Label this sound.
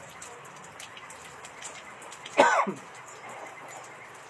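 cough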